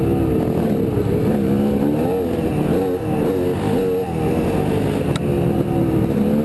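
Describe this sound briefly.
Honda CR250 two-stroke dirt bike engine on the move, revving up and down constantly with the throttle.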